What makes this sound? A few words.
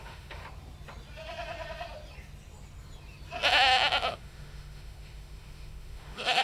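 goat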